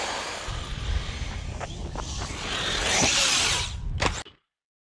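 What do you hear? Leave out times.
Arrma Fireteam 1/7 RC truck driven at speed, heard from close on board: its Hobbywing MAX6-driven 4082 2000KV brushless motor whining up and down in pitch with the throttle over wind and tyre noise.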